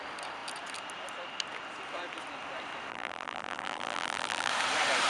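A CC-115 Buffalo's twin turboprop engines at takeoff power as it lifts off and climbs out, the engine and propeller noise growing steadily louder in the second half as the aircraft approaches.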